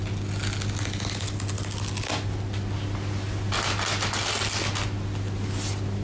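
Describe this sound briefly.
Plastic wrapping rustling and crinkling in a few short spells.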